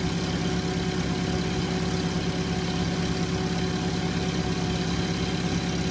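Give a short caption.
Hyster H40 forklift engine idling.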